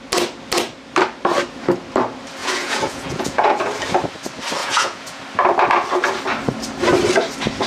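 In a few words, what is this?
nail gun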